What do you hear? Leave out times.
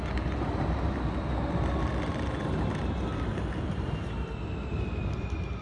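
GVB 12G tram standing at a platform stop with its equipment running: a steady low rumble and hum.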